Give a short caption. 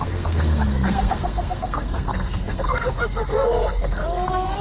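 A flock of chickens clucking.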